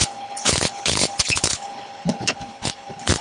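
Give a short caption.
Wire-feed welder laying short tack welds one after another on sheet-steel floor pan.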